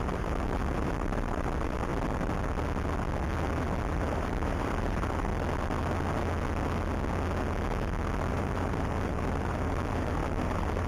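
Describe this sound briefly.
Single-engine light aircraft's piston engine and propeller droning steadily in flight, heard from inside the cabin as a loud, even low hum with rushing noise over it.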